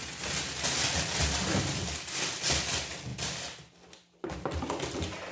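Plastic bags of frozen food rustling and crinkling as they are handled and shifted in a chest freezer's wire basket, pausing briefly a little after three and a half seconds in.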